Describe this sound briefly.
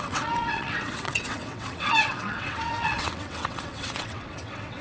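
Domestic fowl calling now and then in short honks and clucks, with a few sharp knocks of a knife on a wooden cutting board.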